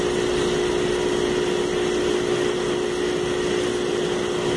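Room tone: a steady hiss with a constant low hum, and no distinct sound events.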